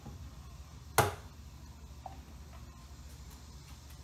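A single sharp click about a second in, from hand work on a hose clamp at a BMW S85 V10's intake plenum, over a steady low hum.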